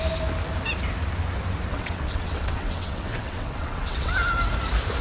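Small birds chirping now and then, over a steady low outdoor rumble.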